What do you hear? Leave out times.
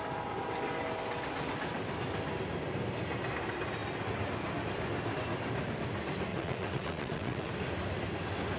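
Norfolk Southern freight train passing.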